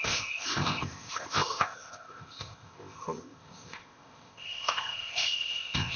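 Light wooden knocks and taps as thin pine box sides with rosewood strips are handled and stood together on a stone tabletop, scattered irregularly with the sharpest knock about one and a half seconds in and a quieter spell in the middle.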